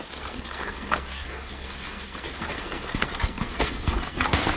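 Scott Gambler downhill mountain bike ridden fast down a wet, muddy, rocky trail: a steady low rumble with irregular rattling and knocking from the tyres and bike over the rough ground, a little busier about three seconds in.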